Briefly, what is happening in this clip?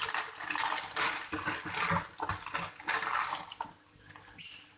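Food frying in hot oil in a frying pan.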